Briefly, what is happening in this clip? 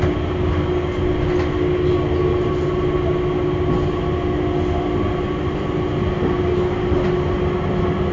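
Changi Airport Skytrain people-mover car running, heard from inside the car.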